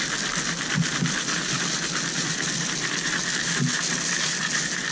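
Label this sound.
soil conditioner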